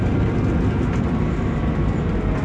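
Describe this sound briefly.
Onboard sound of a Scania K280UB compressed-natural-gas city bus driving: steady engine and road noise, the engine note rising and falling.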